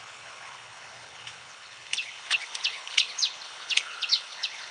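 A bird calling: a quick series of sharp, falling chirps, about three a second, starting about two seconds in over faint outdoor hiss.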